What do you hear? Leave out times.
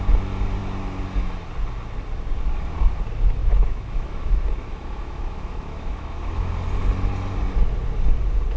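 A motorbike on a rough dirt road, heard through a head-mounted camera's waterproof housing: a muffled low rumble with gusts of wind.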